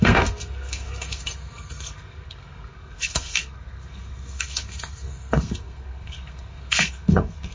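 Scissors snipping double-sided foam mounting tape off the roll, and the tape being laid and pressed around the edge of a card panel: a handful of short sharp snips and clicks, the loudest about half a second in and a pair near the end.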